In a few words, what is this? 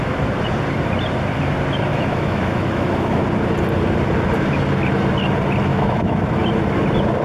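ship engine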